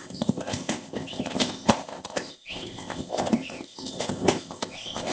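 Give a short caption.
Hands working at the hatch of a fibreglass RC boat hull to free its small clips: a busy run of irregular clicks, knocks and rustling.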